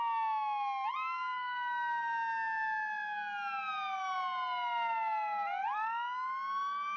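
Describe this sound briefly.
Fire engine sirens sounding on a response run. Several sirens overlap, each rising quickly and falling slowly in pitch.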